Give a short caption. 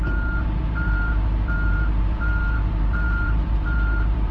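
Diesel engine of a Hitachi Zaxis forestry machine running as it tracks up onto a lowbed trailer.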